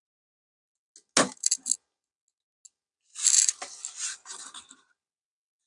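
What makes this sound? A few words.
beehive cover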